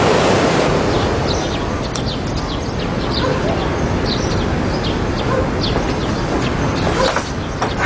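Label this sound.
birds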